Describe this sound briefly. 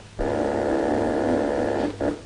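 Railway dispatcher's selector call panel: small clicks as a button is pressed.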